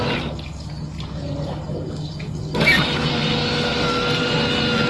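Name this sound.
robotic lawn mower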